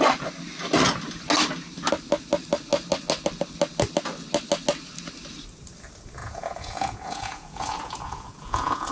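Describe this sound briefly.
A tin of ground coffee and chicory opened with a few sharp clicks and scrapes.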